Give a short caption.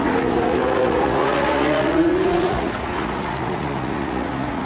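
Lamborghini engine accelerating.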